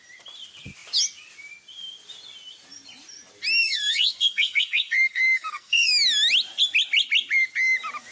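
Oriental magpie-robin (kacer) singing. It starts with softer, scattered notes, then from about three and a half seconds in it repeats a loud phrase three times: a swooping whistle that dips and rises, followed by a quick run of short clipped notes.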